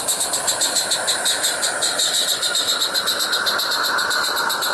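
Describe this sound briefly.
Roundhouse live-steam garden-railway locomotive chuffing with a rapid, even exhaust beat as it runs past close by hauling its coaches, loudest as it draws near.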